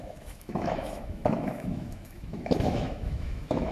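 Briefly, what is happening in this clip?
Padel rally.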